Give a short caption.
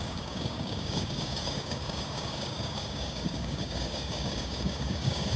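Ground fountain firework hissing as it sprays sparks.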